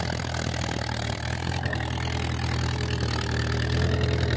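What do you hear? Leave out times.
Diesel tractor engines running under load while pulling tillage implements through dry soil.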